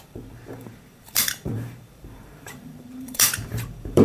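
Two sharp clicks of steel tailoring scissors, about two seconds apart, with faint rustling of fabric being folded between them.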